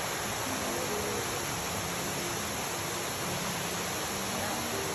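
Steady rushing of a waterfall and the stream below it pouring over rocks, a dense even hiss with no breaks.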